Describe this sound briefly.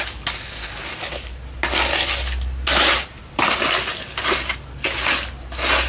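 Hand-tool construction work.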